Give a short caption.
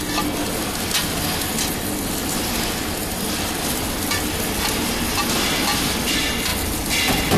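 LPG cylinder submerged arc welding machine and shop machinery running: a steady hum under a dense crackle of metallic clicks and clanks.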